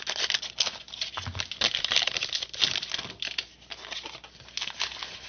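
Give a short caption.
Foil wrapper of a Pokémon TCG booster pack crinkling and tearing as it is opened by hand, in many irregular crackles.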